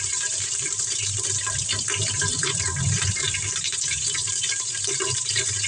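Cumin seeds, black peppercorns and ground green chili and ginger sizzling in hot ghee in a pressure cooker: a steady hiss with many small crackles and pops.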